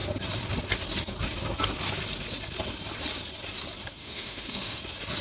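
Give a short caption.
A person chewing food close to the microphone, with wet mouth and eating sounds.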